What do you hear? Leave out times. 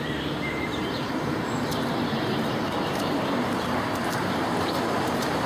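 Outdoor ambience.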